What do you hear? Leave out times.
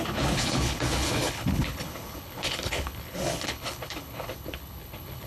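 Clear plastic bag crinkling and rustling as it is handled, faint and intermittent.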